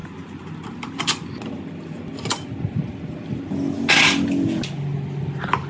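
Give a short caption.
Metal clinks, knocks and scrapes from a Honda Super Cub C50's rear axle, chain adjuster and wheel being worked loose and pulled out by hand. There are a handful of sharp clicks spread out.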